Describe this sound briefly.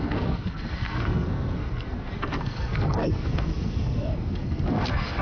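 Wind buffeting the microphone over the rush of water along a rowed surf boat's hull, with the oars working through the water.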